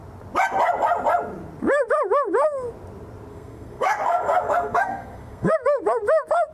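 A wire-haired terrier and a man barking back and forth. Twice, a harsh, rapid run of barks is answered by a run of four evenly spaced, clearer, higher barks.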